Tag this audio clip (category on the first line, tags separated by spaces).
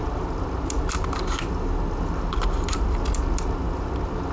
Sound effects > Objects / House appliances
Blue-brand Blue-Snowball console foley game insert nintendo-ds remove